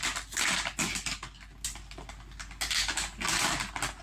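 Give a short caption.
Crinkling plastic snack bag being handled and opened, in irregular bursts of sharp crackles.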